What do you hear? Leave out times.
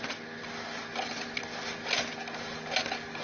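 A handful of light, scattered clicks and taps as PLA filament is pulled back out through the M3D Micro 3D printer's feed tube, over a faint steady hum.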